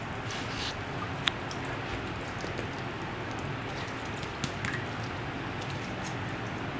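Wire potato masher pressing cooked Pindo palm fruit in a cheesecloth-lined pot to squeeze out the juice: quiet wet squishing and pattering with scattered small ticks, and one sharp click about one and a half seconds in.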